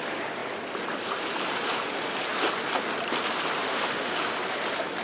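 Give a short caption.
Sea water rushing and splashing along the hull of a sailboat under way, with wind over the deck.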